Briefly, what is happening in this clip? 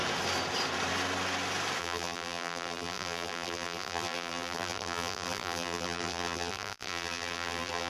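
Race car engines running loudly.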